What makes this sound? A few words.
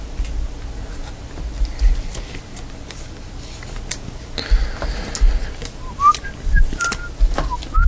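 whistling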